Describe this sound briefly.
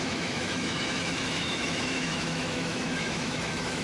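Double-stack intermodal well cars of a CSX freight train rolling past close by: a steady rumble and clatter of steel wheels on the rails, with faint high wheel squeals coming and going.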